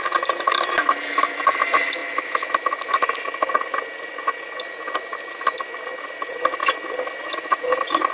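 Silicone spatula stirring and pressing wet soap flakes in a stainless steel bowl, working them into a paste: faint, irregular soft scrapes and small wet clicks, over a faint steady high tone.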